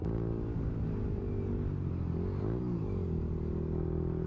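Motorcycle engine running under way, a steady note; about two and a half seconds in the revs briefly rise and fall again.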